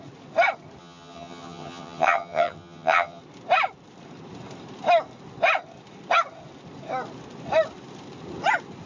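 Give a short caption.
Two Bichon Frises, a puppy and an adult dog, play-fighting and barking at each other in quick runs of short, sharp barks with brief pauses between runs.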